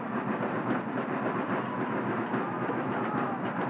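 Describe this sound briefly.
Dense crowd noise in a busy street, with many sharp clicks and knocks scattered throughout.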